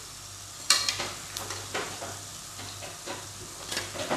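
Spinach pakoras sizzling faintly in hot oil in a kadhai, with a perforated steel skimmer clinking against the pan as the last fritters are lifted out; the loudest clink comes about a second in, then a few lighter taps.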